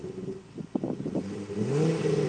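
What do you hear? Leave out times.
Ford Focus ST with a Mongoose cat-back exhaust, revved repeatedly while parked.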